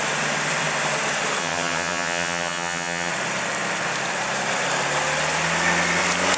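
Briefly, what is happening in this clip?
Pickup truck's engine running at low, steady revs as the truck crawls through deep mud.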